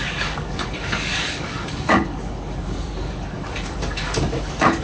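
Zebra industrial label printer running its RFID tag calibration, a quiet mechanical whir with two sharp clicks, about two seconds in and near the end.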